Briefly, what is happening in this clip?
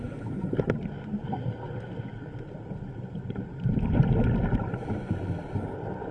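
Scuba diver's regulator breathing underwater.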